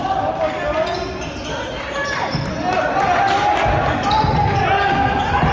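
A basketball dribbled on a hardwood gym floor, with short low thumps mostly in the second half, under steady talk and calls from spectators and players in a gymnasium.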